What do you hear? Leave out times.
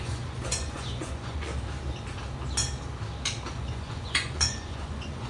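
Chopsticks and a spoon clinking and scraping against a glass bowl as noodles and greens are tossed, a dozen or so irregular light clinks, a few ringing briefly. A steady low hum runs underneath.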